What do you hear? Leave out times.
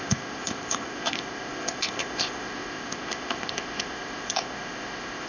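Irregular sharp clicks of a computer mouse and keyboard, some single and some in quick runs, over a faint steady hum.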